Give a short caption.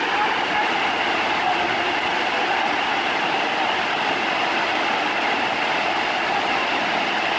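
Waterfall pouring into its plunge pool: a steady rushing of falling water.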